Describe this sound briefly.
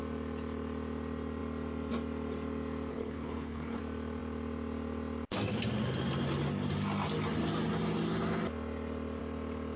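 Electric juicer motor running with a steady hum.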